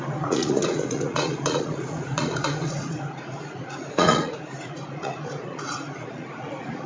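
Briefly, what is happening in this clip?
Sliced onions scraped off a plate into a nonstick pot of hot oil.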